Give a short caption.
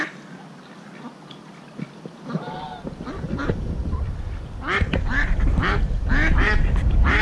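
Ducks quacking, many short calls in quick runs, some overlapping.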